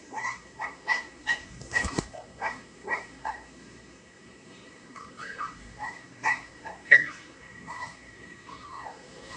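A pet making short whining cries over and over, in uneven bouts, with one sharp knock about two seconds in.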